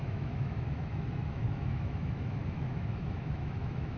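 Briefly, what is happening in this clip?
Steady road and engine rumble of a moving car heard from inside its cabin.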